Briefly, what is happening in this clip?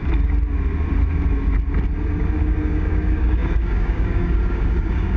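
ATV engine running under way on a rough dirt trail, its pitch rising and falling as the throttle opens and eases, over a heavy, steady low rumble.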